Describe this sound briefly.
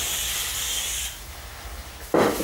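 Hand-held pressure sprayer hissing steadily as insecticide is sprayed onto archive shelving against booklice, with scattered clicks.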